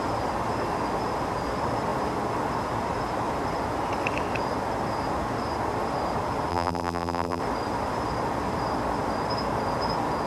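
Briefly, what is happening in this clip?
Steady background noise with a faint, continuous high trill typical of an insect.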